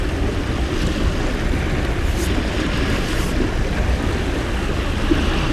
late aftrenoon sea, Novigrad - while reading, silently
15 July 2014, 20:00